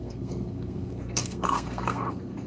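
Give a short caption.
Close-miked eating of pizza and chicken wings: irregular bites, crunches and wet chewing, with a steady low hum underneath.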